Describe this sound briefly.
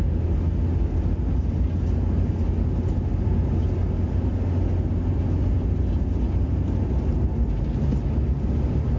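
Engine and road noise inside a car's cabin while driving at speed: a steady low drone.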